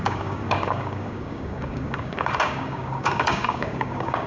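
A scattered series of light plastic clicks and taps from a toy forklift truck and its plastic pallet being handled and turned over.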